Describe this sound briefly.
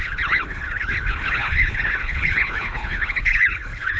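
A colony of emperor penguins calling: many overlapping short, high, warbling calls, faint and continuous.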